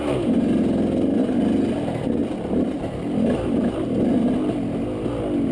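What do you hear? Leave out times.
KTM 200 two-stroke dirt bike engine revving up and down continually under load on a trail ride, with scattered knocks and rattles as the bike goes over rough ground.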